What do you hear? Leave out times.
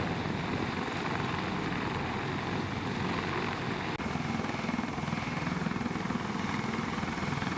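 CH-53 heavy-lift helicopter running on the ground with its rotors turning: a loud, steady rotor and turbine noise.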